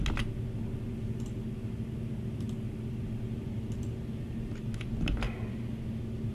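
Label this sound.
computer keyboard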